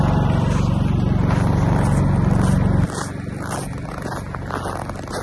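Portable gas generator engine running steadily with a low hum that abruptly drops to a much fainter hum about three seconds in. After the drop, footsteps crunch in snow.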